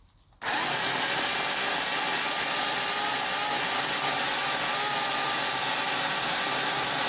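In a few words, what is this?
electric chainsaw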